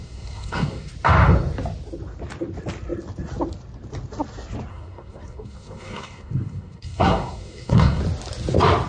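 Chickens clucking, with a sharp knock about a second in. Near the end, three splashes as peeled potatoes are dropped one after another into a basin of water.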